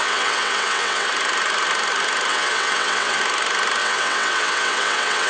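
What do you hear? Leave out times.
8mm film projector running: an even mechanical clatter with a constant high whine that never changes.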